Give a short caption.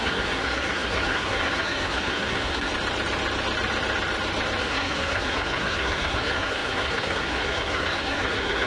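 Vertical band sawmill running and cutting through a teak log, a steady mechanical drone.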